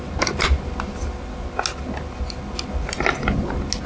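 Scattered sharp clicks and taps of the Novritsch SSP-1 gas blowback pistol's slide and frame parts being handled and fitted together, with a louder pair of clicks near the end.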